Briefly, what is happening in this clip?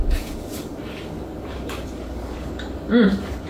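A person chewing a crispy chocolate-covered wafer bar: scattered soft crunching clicks.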